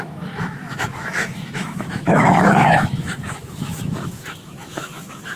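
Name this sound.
dog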